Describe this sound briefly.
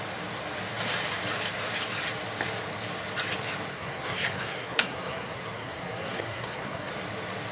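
Spaghetti and tomato sauce sizzling in a hot frying pan while being stirred and tossed with a wooden spatula, with a few sharp clicks and scrapes of the spatula against the pan.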